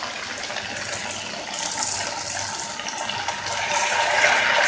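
Steady sizzling of the spiced lentil, potato and mince mixture frying in a pressure cooker, then long-grain rice being poured in on top, a rushing hiss that grows louder in the second half.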